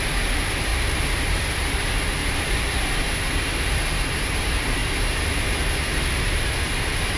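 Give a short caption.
Steady, even hiss of an Airbus A340-300 flight deck's ambient noise while the aircraft taxis slowly onto its stand: cockpit air-conditioning airflow and engine noise, unchanging throughout.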